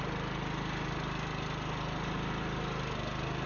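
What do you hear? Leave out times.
Troy-Bilt Pony lawn tractor engine running at a steady speed while the tractor drives across grass on a newly fitted drive belt.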